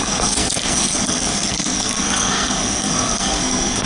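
Close-miked eating sounds: chewing and scattered soft mouth clicks while fingers pick at rice and food on a tray. A faint steady high-pitched tone runs underneath.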